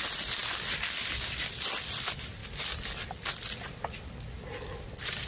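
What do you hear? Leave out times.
Irregular bursts of rustling and crunching from dry leaf litter on the forest floor being disturbed.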